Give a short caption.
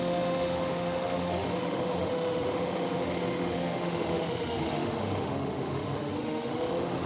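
Ventrac 4520 compact tractor's engine running steadily while its Tough Cut mower cuts cattails and tall grass.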